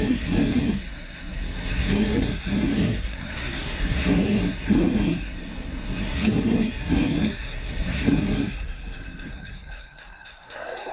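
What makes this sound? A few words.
steam train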